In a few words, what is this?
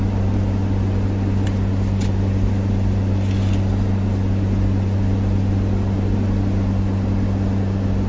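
angle grinder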